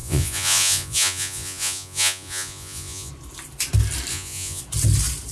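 Light rustling and scraping of plastic wrap and twine as a plastic-wrapped foie gras torchon is tied with string, with two low thumps about three and a half and four and a half seconds in as the roll is knocked against the granite countertop.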